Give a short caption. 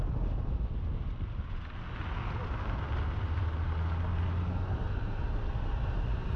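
Car tyres squealing through hard autocross corners over steady engine and road noise.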